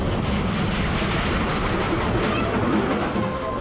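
Steel Eel roller coaster train rolling and rattling steadily along its steel track on the final brake run at the end of the ride.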